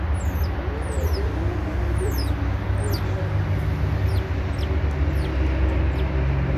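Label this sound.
animal chirps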